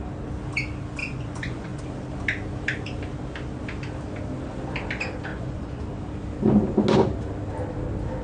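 A pen writing, its tip clicking against the surface in a scatter of short ticks, with one louder knock about three quarters of the way through.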